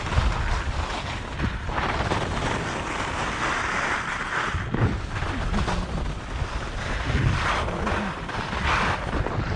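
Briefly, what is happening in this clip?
Skis scraping over groomed snow through a series of turns.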